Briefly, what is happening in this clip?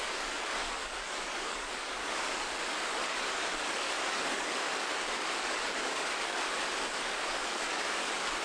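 Fast-flowing river water rushing over rocks in shallow rapids.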